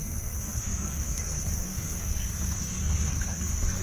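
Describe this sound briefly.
Steady insect chorus, a continuous high chirring of crickets, over a low steady rumble.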